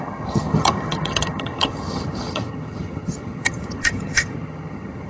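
Irregular sharp clicks and taps over a low steady background. The loudest two come close together about four seconds in.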